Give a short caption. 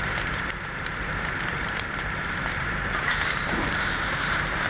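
Travel trailer and wooden fence burning fiercely: dense crackling and popping of burning wood.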